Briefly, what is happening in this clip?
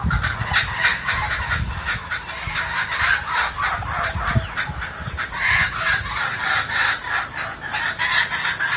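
Laughing kookaburras calling together in a long chorus of rapid, repeated cackling notes: the adults are teaching their young to laugh.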